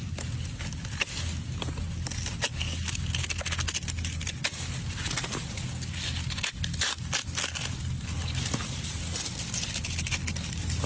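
Small watermelon broken open by hand: the rind cracks and snaps in a long run of sharp crackles as it is pried off with the thumbs and the red flesh is torn apart. A steady low hum runs underneath.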